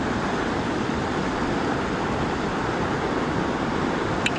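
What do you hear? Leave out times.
Steady rush of shallow river current flowing past, an even noise that does not change.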